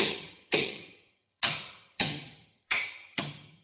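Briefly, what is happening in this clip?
Hammer driving small nails through a plywood sheet into a wooden frame, in quick runs of sharp taps with short pauses between nails.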